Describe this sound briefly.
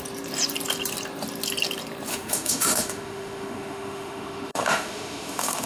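Juice dripping and trickling through a stainless-steel mesh sieve as a hand squeezes blended ginger pulp in it, with small wet crackles over a faint steady hum.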